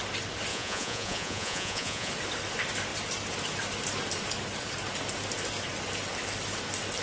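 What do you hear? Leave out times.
Steady rain falling on wet concrete steps and leafy plants.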